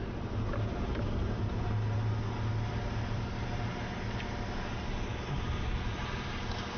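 2011 Jeep Liberty's 3.7-litre V6 idling steadily, a low even hum, with a faint click about half a second in.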